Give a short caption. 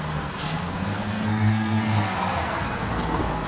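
Street traffic: road vehicles' engines running and passing.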